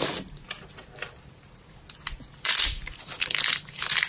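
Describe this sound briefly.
Dry soap shavings crushed and squeezed in the hands: a dense run of crisp crackling and crunching, in spells with a few short quiet pauses.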